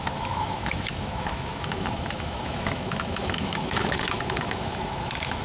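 Scattered light clicks, taps and rustles, thickest a little past the middle and again near the end: handling noise from a handheld camera moved about close to the ground.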